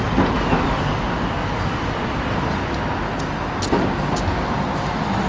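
Street ambience: steady traffic noise, with a few short clicks in the second half.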